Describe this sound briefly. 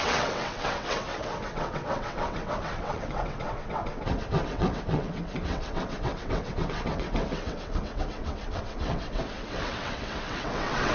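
A cloth rubbing hard back and forth across a wooden tabletop in rapid repeated strokes, scrubbing off drawing marks left on the wood.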